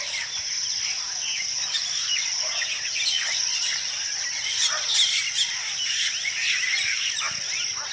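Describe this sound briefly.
Many birds calling together in the tree canopy, a dense chorus of overlapping chirps.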